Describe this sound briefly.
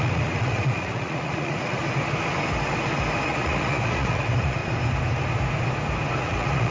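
Steady drone of a ship's machinery.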